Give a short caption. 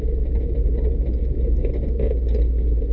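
Mercedes G500's V8 running steadily at low speed as the vehicle crawls along a grassy track, a continuous low rumble picked up on the bonnet, with faint rattling over it.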